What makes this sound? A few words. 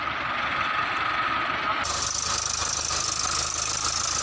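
tractor engine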